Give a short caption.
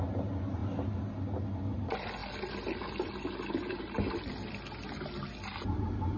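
Eggs bubbling in a pot of boiling water on the stove.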